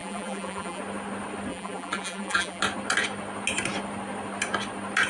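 A metal fork clinking and scraping against a ceramic plate while gathering noodles: a run of about eight sharp clinks, the loudest near the end. A steady low hum and hiss run underneath.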